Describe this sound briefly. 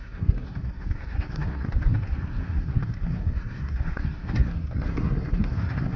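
Mountain bike being ridden over rough trail: a continuous low rumble of wind buffeting the microphone, with many small knocks and rattles from the tyres and bike over the ground.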